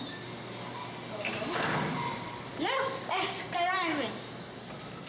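Speech: a child's high voice making a few short, unclear utterances in the second half, after a soft noisy swell about one and a half seconds in.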